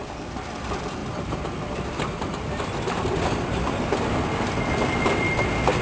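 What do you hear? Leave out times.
Train of the Rorschach-Heiden mountain railway running, its electric railcar pushing wagons uphill.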